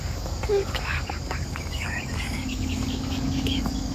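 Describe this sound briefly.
Soft whispering and murmured voices over a steady high insect chirring.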